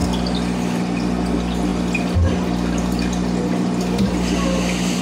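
Aquarium water dripping and trickling over a steady low hum, with a dull knock about two and a half seconds in and a smaller one near four seconds.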